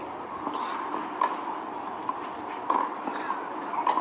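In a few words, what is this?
tennis racket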